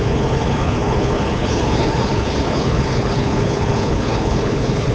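Steady city-square background noise: a low rumble with a constant machine hum.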